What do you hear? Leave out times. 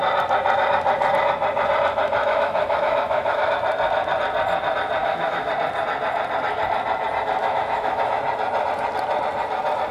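Model freight train rolling past on the track: a steady, dense whir and rattle of the model locomotive's motor and gearing and many wheels clicking over the rails.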